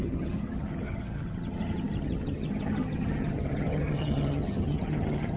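Honeybees buzzing around an opened hive: a steady, dense hum of wingbeats.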